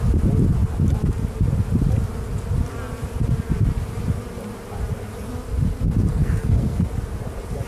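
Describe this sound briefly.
Honeybees buzzing in a steady hum as a frame of brood comb crowded with bees is held up out of an open hive, with an uneven low rumble underneath.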